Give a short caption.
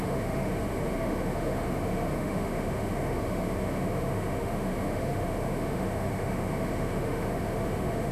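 Steady cockpit noise of a Piper Meridian's single Pratt & Whitney PT6A turboprop engine, propeller and airflow on final approach with gear and full flaps down.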